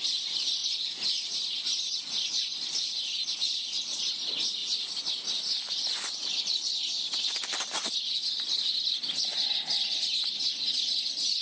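Many small birds chirping steadily in the background, with scattered rustling strokes and a short cluster of sharper ones about seven and a half seconds in.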